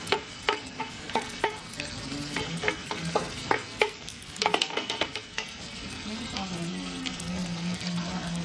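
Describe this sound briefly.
Food sautéing in a frying pan, sizzling, while a spatula stirs it and clicks and scrapes against the pan.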